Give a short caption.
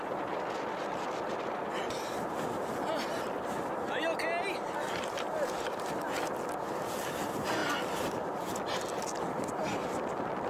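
A steady rushing noise, with faint, brief snatches of voice a few times.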